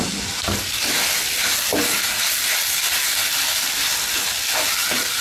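Wooden spatula stirring and scraping a thick, crumbly moong dal and besan kachori filling around a nonstick pan on the heat, over a faint steady sizzle. A single knock at the start is the loudest sound.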